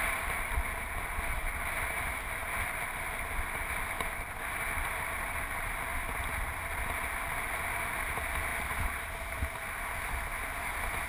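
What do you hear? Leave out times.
Wind rushing over the microphone and tyre and road rumble from a road bike rolling along asphalt: a steady noise with a strong low rumble underneath.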